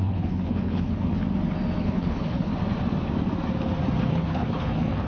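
Leopard 2A7V tank's V12 diesel engine running as the tank drives over rough ground: a deep, steady rumble with a faint steady whine above it.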